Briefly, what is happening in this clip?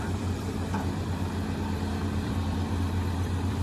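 Hitachi ZAXIS 210 excavator's diesel engine running steadily.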